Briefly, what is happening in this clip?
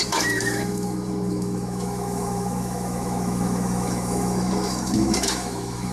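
Compact excavator's diesel engine running steadily while its bucket and thumb grip and swing a log, with sharp metallic clanks.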